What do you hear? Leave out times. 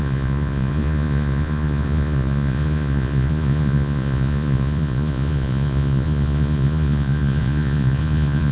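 Steady road noise and engine drone inside a moving car's cabin at highway speed.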